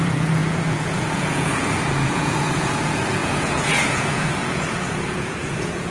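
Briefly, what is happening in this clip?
Street traffic: a steady drone of motor scooter and car engines passing on a road.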